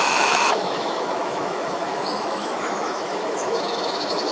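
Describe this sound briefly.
A camera's zoom motor whirs steadily.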